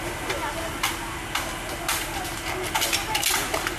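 Sharp clicks and slaps of a rifle drill, hands striking the rifles as a line of soldiers moves them. They come about two a second at first, then in a quick cluster near the end, over a faint murmur of voices.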